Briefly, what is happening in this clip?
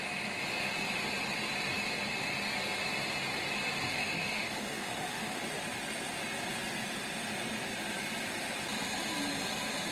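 Steady, loud hiss of escaping steam from the standing LMS Jubilee-class steam locomotive Galatea.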